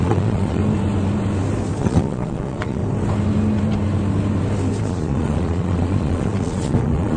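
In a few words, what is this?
excavator engine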